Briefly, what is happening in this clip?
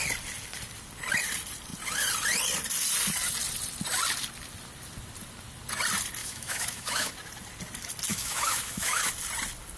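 Brushless electric motor of a 1/8-scale RC monster truck whining up and down in short bursts of throttle as it is driven through mud and puddles, with scattered crackling noises between the revs.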